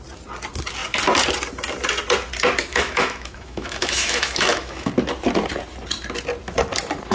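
Foil Pokémon booster packs crinkling and rustling as they are handled and sorted, with irregular sharp crackles and taps that are busiest through the middle.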